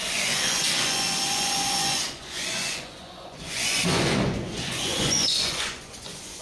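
Handheld power drill driving a screw up through a plaster ceiling board into the furring frame, its motor whining steadily for about three seconds. A few shorter, sharper knocks and bursts follow in the second half.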